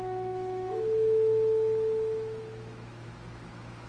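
Alto saxophone playing soft, nearly pure held notes. One note steps up to a higher one about a second in, which swells and then fades away by about three seconds in.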